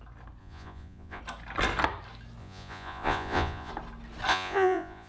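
Several knocks and clunks from a metal hose reel bracket being set down over bolts on a wooden board and handled while nuts are fitted, over a steady low hum.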